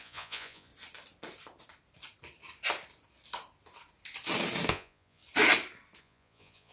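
Packaging being handled and unpacked by hand: irregular rustling of plastic and cardboard in short bursts, the loudest about four and a half and five and a half seconds in.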